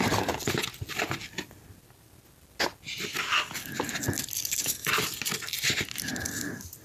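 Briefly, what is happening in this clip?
Crinkling and rustling of a plastic candy bag and the foil wrappers of Hershey's dark chocolate Kisses being handled and peeled open.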